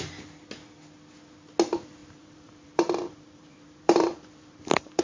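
A child's toy knocking against the glass of an aquarium: about six sharp, irregular taps roughly a second apart, each with a short ring.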